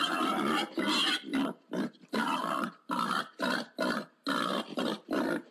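Wild pig giving a rapid series of short, harsh grunts, about two a second.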